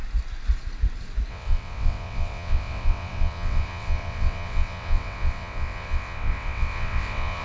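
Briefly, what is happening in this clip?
Wind buffeting the microphone of a bike-mounted action camera while the pedal bike rides along at speed, giving an irregular low rumble.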